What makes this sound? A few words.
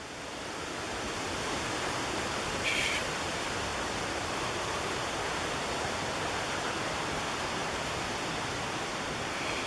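waterfall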